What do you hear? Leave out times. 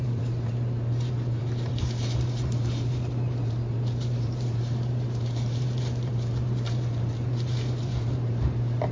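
Hands unwrapping and handling a disassembled tobacco pipe: faint rustling and a few light clicks, over a steady low hum.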